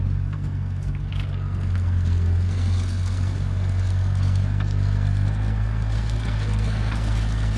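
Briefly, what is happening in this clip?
Bobcat skid-steer loader's diesel engine running steadily with a low, even drone while the machine drives over gravel, with a few faint clanks.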